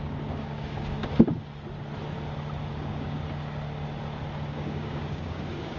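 Sailboat cabin noise under way: a steady low hum over a rushing hiss, with one sharp click about one and a half seconds in. The hum stops near the end.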